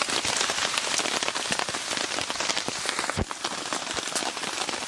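Rain falling on a tarp shelter: a dense, steady spread of small drop hits, with one louder hit about three and a half seconds in.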